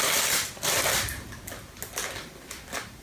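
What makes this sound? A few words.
wrapping paper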